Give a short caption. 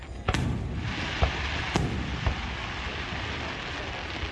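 Aerial fireworks bursting.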